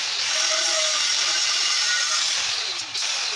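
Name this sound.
angle grinder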